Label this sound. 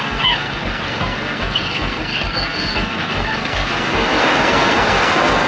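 birds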